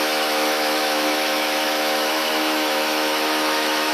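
Stihl HT131 pole pruner's 4-MIX engine running steadily at about half throttle, just off idle, held there by its start/half-choke setting.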